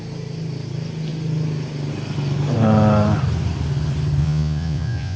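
A motor vehicle engine running steadily with a low hum, slowly getting louder, with a short burst of a man's voice about three seconds in.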